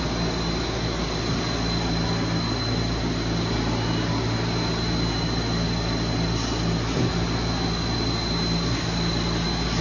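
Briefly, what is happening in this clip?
Haas ST-25 CNC lathe running.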